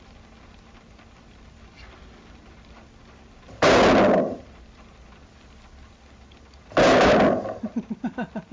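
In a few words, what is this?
bang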